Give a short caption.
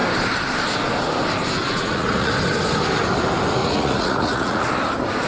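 Propane roofing torch burning steadily at full flame with a loud, continuous rushing noise as it heats the underside of a torch-down modified-bitumen membrane roll while the roll is laid.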